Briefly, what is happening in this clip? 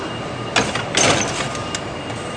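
Car assembly line machinery: a steady hum with a faint high whine, broken by a few short sharp mechanical noises.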